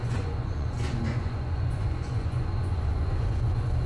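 Hyundai elevator car travelling upward: a steady low rumble, with a couple of faint clicks in the first second or so.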